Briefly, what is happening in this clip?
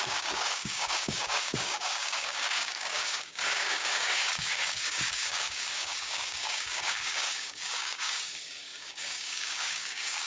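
Rubbing strokes on the wooden body of an 1890s Edward Preston & Sons wooden jack plane: steel wool scrubbing the stained wood.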